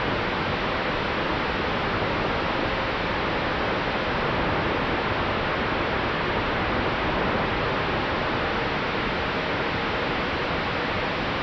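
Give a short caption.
Loud steady rush of propeller wash and wind over an onboard camera's microphone on an electric RC warbird in flight, with a faint steady tone underneath from the brushless motor and prop.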